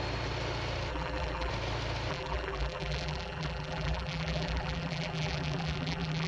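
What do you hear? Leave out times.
Supercharged 5.7-litre LS6 V8 of a 2002 Corvette Z06 idling steadily, heard close up in the open engine bay.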